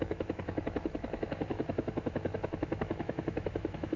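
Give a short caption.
Swedish Air Force Hkp 3 (Agusta-Bell 204) helicopter hovering low, its two-bladed main rotor beating in a rapid, regular rhythm over the turbine's running.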